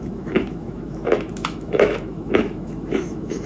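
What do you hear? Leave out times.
Close-miked biting and chewing of a thick chunk of white dirt (kaolin clay): irregular dry crunches and snaps.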